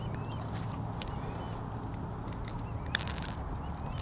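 Fishing pliers working a popper lure's treble hooks free from a bass's mouth: light metal clicks and rattles, with one sharp click about three seconds in, over a steady low background noise.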